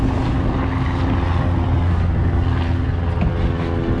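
Fishing boat's engine running steadily under way, a low drone mixed with the rush of wind and wake water.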